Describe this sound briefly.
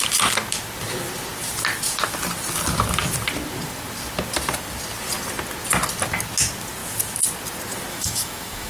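Thin plastic packaging of a gouache paint set crinkling and tearing as it is handled.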